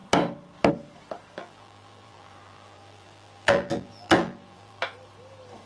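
Wood chisel being struck down into cherry wood, giving sharp knocks about half a second apart: three loud strikes and two lighter taps, then after a pause three more loud strikes and a lighter tap.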